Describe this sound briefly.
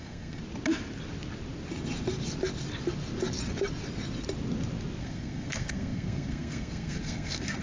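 Heavy knife chopping through eagle ray flesh and cartilage onto a wooden stump block.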